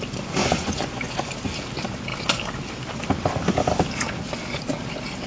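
Biting into and chewing a chicken burrito: quiet, irregular small clicks and mouth smacks.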